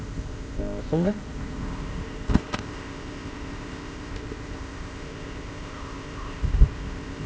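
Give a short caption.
Steady electrical mains hum on the sound system, running under everything.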